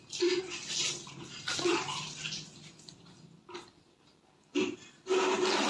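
Coarse jute sacking being torn and rustled by hand: a few short scratchy bursts in the first couple of seconds, a pause, then a longer, louder rip near the end.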